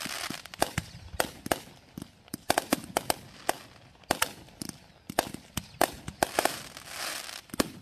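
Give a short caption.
Fireworks display.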